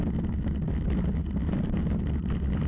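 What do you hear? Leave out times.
Wind rumbling on an onboard camera's microphone during a fast mountain-bike descent, with the tyres crunching and rattling over loose rock and gravel.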